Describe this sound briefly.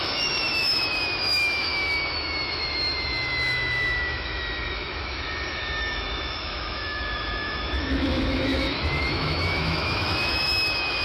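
Gas turbine engine running on a test stand: a high turbine whine over a steady rush of exhaust.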